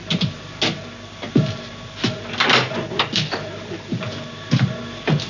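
Hand pump in a water tower being worked, giving a steady run of clanks and knocks about every half second.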